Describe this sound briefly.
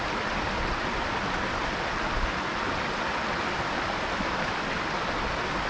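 Small rocky stream running over a little cascade of stones, a steady rushing hiss.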